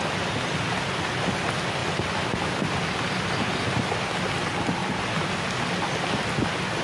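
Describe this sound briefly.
Steady rain falling, a fine even hiss broken by scattered sharp ticks of drops striking nearby surfaces.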